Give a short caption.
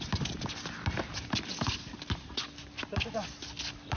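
A basketball being dribbled on an outdoor hard court.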